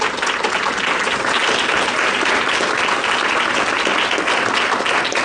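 Audience applauding after a speech, a dense steady clapping that starts at once and tails off near the end.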